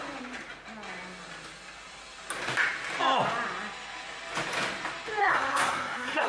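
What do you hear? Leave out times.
Stiga Play Off rod table hockey game in play: a steady run of sharp clicks and clacks as the metal rods are pushed, pulled and spun and the puck strikes the players and the boards.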